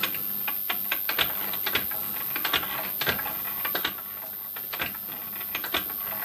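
Keyway-cutting tool on a lathe being stroked in and out of a cast iron gear's bore by hand: a rapid, irregular run of metallic clicks and scrapes, several a second, as each stroke shaves a light cut of a couple of thousandths from the slot.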